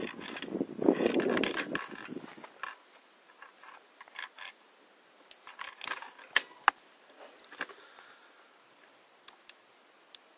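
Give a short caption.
Handling noise from the camera being moved about.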